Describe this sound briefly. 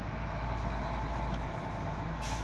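Rear-loader garbage truck engine running as the truck pulls away.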